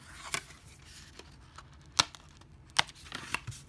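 Hands handling a metal Steelbook case and a paper sleeve: light rustling and sliding, with a few sharp clicks and taps, the two loudest about two and three seconds in.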